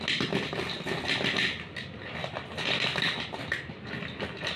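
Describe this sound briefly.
Hard, dry white snack sticks clattering against each other and a steel plate as hands stir, scoop and drop them, in uneven rattling bursts.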